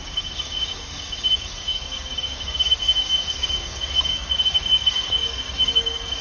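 A steady high-pitched whine made of several thin tones over a low rumble, cutting off suddenly near the end.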